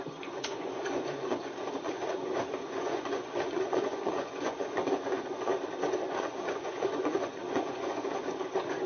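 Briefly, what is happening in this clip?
LG TurboWash 6 Motion front-loading washing machine during its first rinse.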